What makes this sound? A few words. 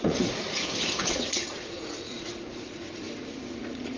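water tap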